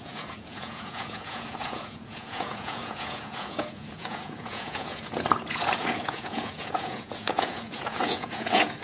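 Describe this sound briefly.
A soaked bar of Natural Source black currant soap being rubbed against a wet sponge in a basin of soapy water.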